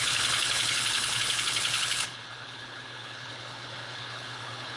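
Teletype Model 33 ASR mechanism chattering rapidly as it cycles on its own. The chatter cuts off suddenly a little over two seconds in, leaving the steady hum of its running motor. The chatter comes from the selector's range finder being set all the way to zero after cleaning; once it is reset, the machine idles as it should.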